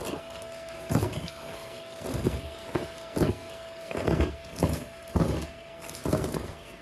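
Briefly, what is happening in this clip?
Vacuum cleaner running with a steady whine while sucking up small hard debris, which clatters and crunches through it in frequent, irregular sharp rattles.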